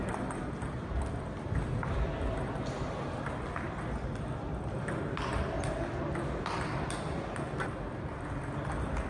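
Table tennis ball striking rackets and the table during a rally: sharp, short clicks at irregular intervals over steady hall noise.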